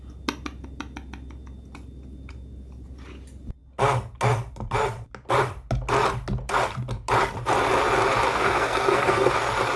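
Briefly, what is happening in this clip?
Kitchen handling knocks and clinks, two of them sharp and loud.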